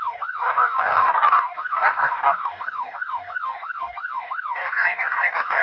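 Emergency siren wailing in a fast up-and-down yelp, its pitch sweeping about three times a second. It starts abruptly, and from a little before the end a second, higher siren overlaps it.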